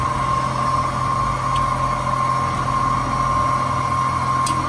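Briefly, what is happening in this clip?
Automated factory machinery running steadily: a low hum with a high steady whine on top.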